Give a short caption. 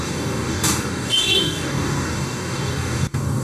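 Steady low rumble of city road traffic.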